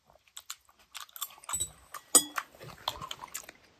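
Close-up chewing and crunching of salad: scattered small clicks at first, then denser crunching from about a second in, loudest around two seconds in.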